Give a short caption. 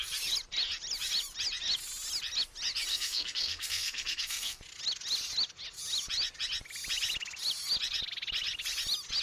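Dense chorus of many small songbirds chirping and twittering over one another.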